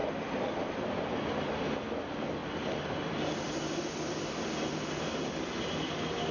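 PKP Cargo ET22 six-axle electric freight locomotive hauling a train of loaded open coal wagons past at speed, its wheels running steadily on the rails. A loud hiss starts about three and a half seconds in as the locomotive draws level.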